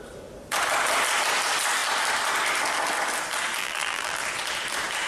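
Audience applauding, the clapping breaking out suddenly about half a second in and staying strong, easing slightly near the end.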